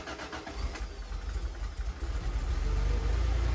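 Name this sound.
car engine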